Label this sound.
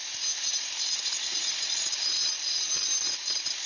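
angle grinder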